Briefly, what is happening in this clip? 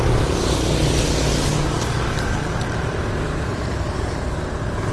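Street traffic: motor vehicle engines running and passing.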